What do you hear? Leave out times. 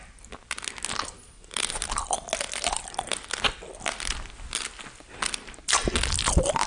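A person chewing a mouthful of raw basmati rice close to a clip-on microphone: dense, continuous crunching of the hard grains.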